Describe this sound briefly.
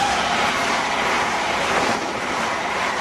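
Passenger coaches of a locomotive-hauled train rushing past at speed, a steady roar of wheels on rail.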